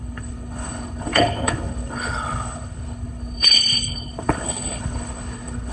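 Steel tools and parts clinking on a railcar truck's journal box and pedestal. There is a sharp clink about a second in and a little scraping. About three and a half seconds in comes a harder metallic strike that rings briefly and high, then a lighter knock, all over a steady low hum.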